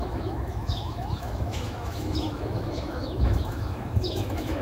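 Domestic pigeons cooing faintly, with small birds chirping over them and a soft low thump about three seconds in.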